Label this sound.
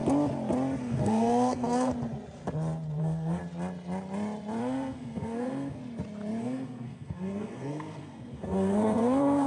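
car engine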